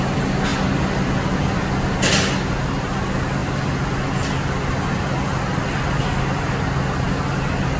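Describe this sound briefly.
R62 subway train rolling along a station platform.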